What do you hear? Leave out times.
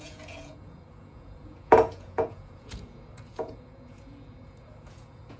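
Plastic spatula knocking and scraping against a ceramic serving platter as fried eggs are slid onto toast: a few scattered sharp clacks.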